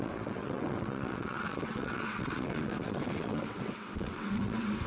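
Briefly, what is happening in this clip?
Fiat Seicento rally car's small petrol engine driven hard, its pitch falling and rising again as the driver lifts, shifts and accelerates between corners.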